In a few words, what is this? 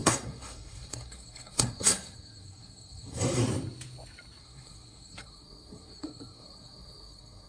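crickets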